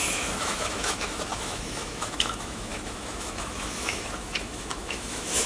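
Chewing and soft wet mouth sounds of someone eating a meatball slider with spaghetti buns, with scattered small clicks and a brief cluster of louder smacks near the end.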